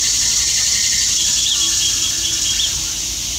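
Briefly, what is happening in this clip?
Steady high-pitched chorus of insects from the woods.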